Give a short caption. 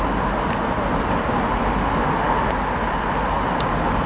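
Steady rumble and hiss of railway and traffic background noise, unchanging in level, with a few faint clicks.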